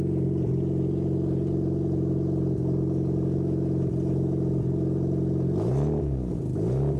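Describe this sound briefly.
Car engine idling through a dual-tip exhaust, heard close at the tailpipes.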